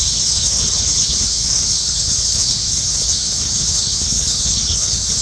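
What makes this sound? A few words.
cricket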